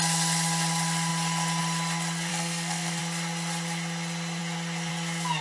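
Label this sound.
food processor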